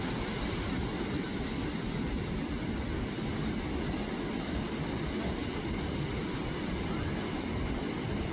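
Ocean surf breaking and washing in, a steady, unbroken rush with a heavy low rumble.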